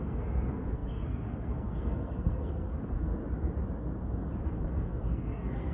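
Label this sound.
cricket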